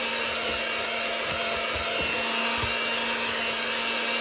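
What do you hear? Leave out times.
Electric mixer running steadily at one speed, its beaters whipping cake batter in a bowl, with a constant motor hum under the whirring of the beaters.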